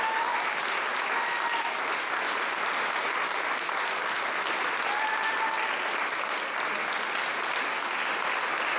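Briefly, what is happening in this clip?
A large crowd applauding steadily.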